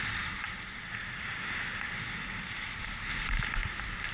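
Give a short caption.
Skis running through powder snow: a hiss that swells and fades with the turns, over a low wind rumble on the microphone.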